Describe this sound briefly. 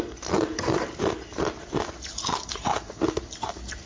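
Close-miked biting and crunching of frozen ice.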